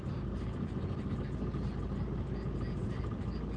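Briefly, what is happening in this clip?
Motorboat engine running steadily as the boat cruises slowly, a continuous low drone with water and wind noise mixed in.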